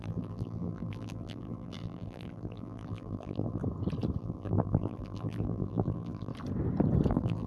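Wind buffeting the microphone over sea water lapping around a small wooden fishing boat, with scattered light clicks and a stronger gust about six and a half seconds in.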